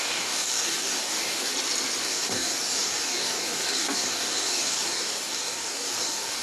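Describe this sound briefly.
Water running from the kitchen faucet and down the sink's PVC drain and P-trap, a steady rush heard from under the sink, with the drain now clearing after being rodded out.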